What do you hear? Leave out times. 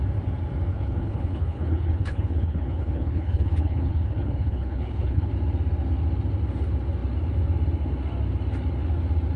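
Boat engine running steadily, a deep continuous hum.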